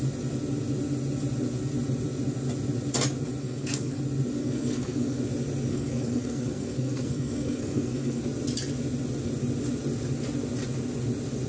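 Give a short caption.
A steady low mechanical hum runs throughout, with a few brief sharp clicks of metal parts being handled as a snowblower is taken apart.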